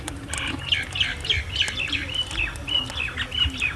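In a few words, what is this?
bird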